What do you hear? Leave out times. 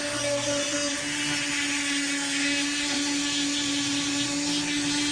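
Dremel rotary tool with a sanding drum running at a steady high speed, sanding the cut edge of an opening in a gel-coated boat console: a constant whine over a gritty sanding hiss.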